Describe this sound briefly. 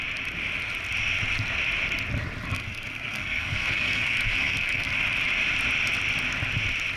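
Snowboard sliding over snow: a steady scraping hiss of the board's base and edges, with wind rumbling on the microphone.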